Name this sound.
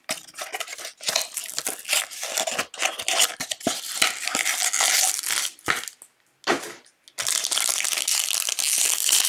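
card pack wrapper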